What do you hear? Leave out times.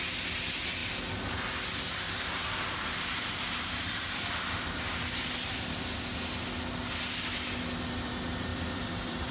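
1995 Fadal VMC-6030HT CNC vertical machining center running: a steady hiss over a constant hum.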